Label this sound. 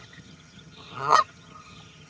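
goose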